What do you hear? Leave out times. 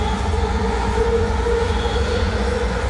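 SkyTrain metro car running along the track, heard from inside the car: a steady low rumble with a humming tone that wavers slightly in pitch.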